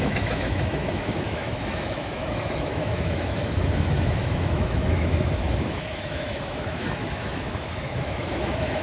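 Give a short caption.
Double-stack intermodal freight train's well cars rolling past, with steel wheels clicking over the rail joints over a steady rumble.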